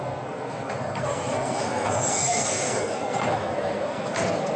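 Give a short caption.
Kiddie ride train running on its small track.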